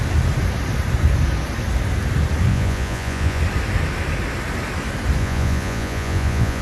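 Heavy rain falling steadily, a dense even hiss, with an uneven low rumble underneath.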